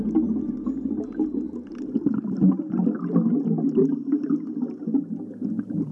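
Underwater sound through a dive camera's housing: a muffled, gurgling rush from scuba divers' exhaled regulator bubbles, with faint scattered crackles.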